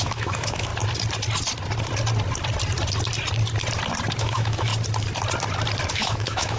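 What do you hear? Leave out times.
Close-miked wet chewing and lip-smacking of a person eating curry and rice by hand, a dense run of irregular moist mouth clicks, over a steady low hum.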